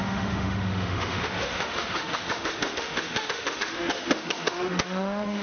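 A Mercedes-Benz saloon's engine running as it drives off, then a quickening run of sharp cracks and pops from the exhaust, with a couple of loud bangs, before the engine picks up and revs again near the end.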